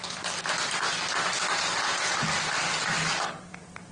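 Applause from a large seated audience of many people clapping. It starts almost at once and stops fairly abruptly about three and a half seconds in.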